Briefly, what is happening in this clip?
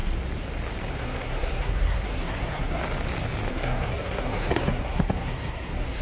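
Steady rain falling on wet pavement.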